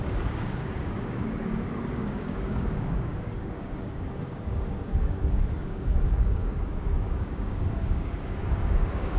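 Street traffic: a pickup truck's engine hum as it drives past close by at the start, over the steady noise of other cars on the road. A heavier low rumble comes midway.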